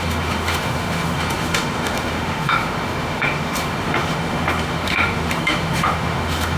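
Chopsticks and a spoon clicking lightly against ceramic plates, about ten short taps through the middle, over a steady low room hum.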